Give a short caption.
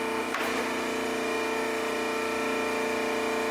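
Mattison 14x48-inch hydraulic surface grinder running: a steady machine hum carrying several steady tones while the table traverses.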